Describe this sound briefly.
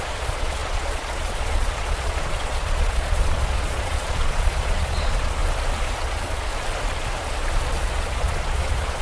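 River water rushing steadily.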